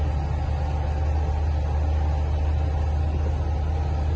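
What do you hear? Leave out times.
Steady low rumble of a car's engine and its tyres rolling on a gravel road, heard from inside the cabin.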